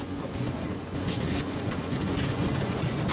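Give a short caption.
John Deere 325G compact track loader's diesel engine running under work as the machine drives and grades dirt. Its sound swells and eases in turns as the loader moves off and comes back, with scattered knocks and clanks over it.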